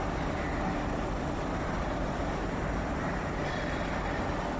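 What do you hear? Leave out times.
Steady urban background noise: a constant rumble and hiss of distant road traffic.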